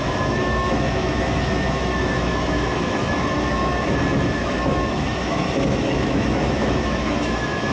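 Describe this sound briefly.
Electric winch running under load with a steady whine, dragging a stripped car body across a concrete floor.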